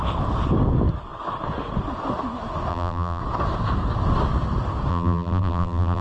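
Snowboard sliding and scraping over choppy, chopped-up snow on a downhill run, with wind buffeting the microphone. It grows louder for a moment about a second in, then drops off suddenly.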